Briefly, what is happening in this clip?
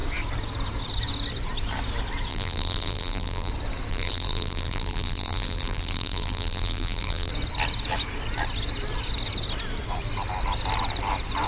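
Mixed wild bird calls.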